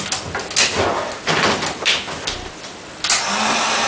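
A few short knocks and scuffs of handling, then about three seconds in a heat gun switches on and runs with a steady hiss and low hum as it starts warming the vinyl cornhole wrap.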